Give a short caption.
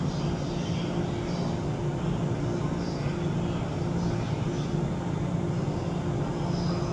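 Steady low hum of a stationary JNR 185-series electric train, its onboard equipment running, with a steady drone and a fainter higher tone held throughout.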